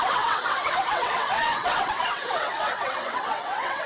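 Many high voices chattering over one another at once, a continuous babble of talk with no single speaker standing out.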